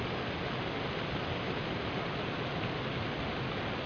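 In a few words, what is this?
river water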